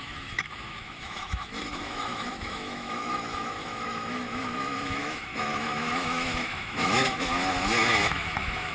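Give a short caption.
2008 Suzuki RM250 two-stroke dirt bike being ridden along a trail, its engine under a rush of wind noise, with a few sharp knocks.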